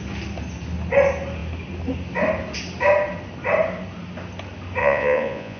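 A dog barking: five short barks spread unevenly across a few seconds.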